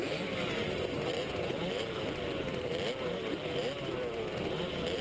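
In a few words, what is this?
motocross bike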